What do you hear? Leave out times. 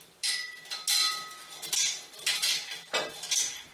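Steel parts of a hydraulic strut spring compressor clanking and clinking together as it is being assembled: a long irregular run of sharp ringing metal knocks.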